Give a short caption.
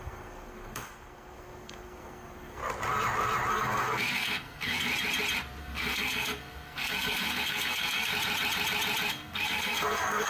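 Mini electric sewing machine test-stitching fabric.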